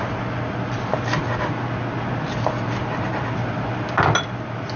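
Chef's knife cutting a breaded fried steak into strips on a wooden cutting board: faint crunching and scraping cuts, with one louder knock of the blade on the board a little before the end. A steady low hum runs underneath.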